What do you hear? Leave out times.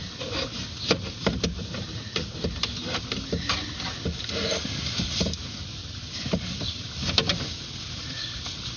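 Plastic center-dash trim of a Ford F-150 being handled and fitted back into place: irregular clicks, taps and rubbing throughout.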